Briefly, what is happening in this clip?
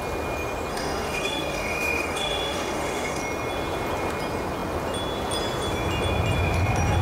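Soft, scattered high chime tones over a steady faint hiss.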